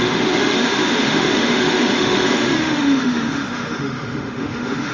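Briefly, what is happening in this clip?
Instant Ace countertop blender motor running loud and steady while blending a thick cilantro-lime dressing.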